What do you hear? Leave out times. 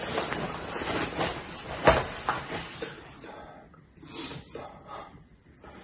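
Rustling and crumpling of a fabric bag being handled and shaken out.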